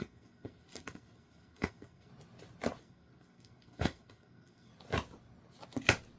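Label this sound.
handling noise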